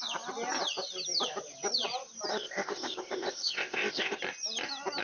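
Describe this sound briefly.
A flock of chickens clucking together, busy and overlapping.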